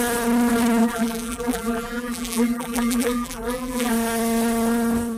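Fly buzzing in flight: one loud, steady, even-pitched drone whose pitch wavers a little in places.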